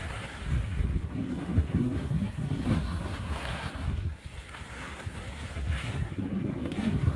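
Skis scraping and carving on chopped-up piste snow, a hiss that swells with each turn every couple of seconds, over wind rushing on the microphone.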